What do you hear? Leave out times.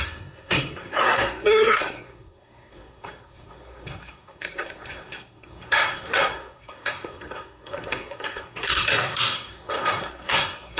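Chrome mixer tap and its braided steel flexible hoses knocking and clattering against a ceramic basin as the hoses are fed down through the tap hole: a string of irregular clicks and knocks, some with a brief ring.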